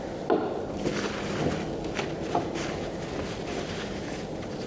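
A few light clicks and paper rustles as wet old coins are set down and handled on a paper towel: one sharp click about half a second in, a smaller tick midway and another click near the end, over a steady low background noise.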